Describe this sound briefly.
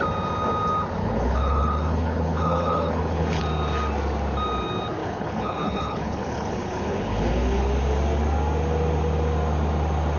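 CAT 966H wheel loader working: its diesel engine revs up and eases off in several long surges, while its reversing alarm beeps in a regular series, in two spells, as it backs away.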